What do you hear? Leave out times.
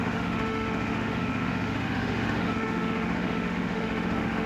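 Goldoni Universal tractor's engine running steadily as the tractor drives along.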